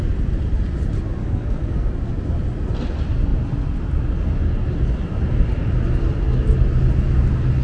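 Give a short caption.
Outdoor city ambience: a steady low rumble of street traffic.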